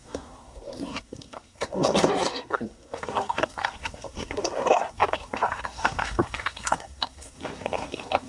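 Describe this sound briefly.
Close-miked eating of spicy malatang: sipping broth from a spoon, slurping and chewing wide glass noodles and soft fillings, with many wet mouth clicks.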